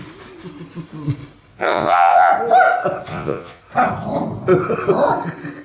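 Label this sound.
dog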